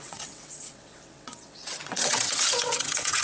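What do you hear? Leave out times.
Firewood logs cracking and splitting in a water-hydraulic wood splitter as the wedge forces them apart, with knocks of logs and split pieces being handled, about a dozen sudden bursts at uneven intervals. Several of the cracks carry a short squeal.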